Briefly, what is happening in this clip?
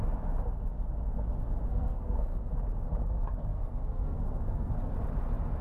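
Mercedes-Benz Atego truck's diesel engine running steadily under way, with tyre and road noise, heard from inside the cab.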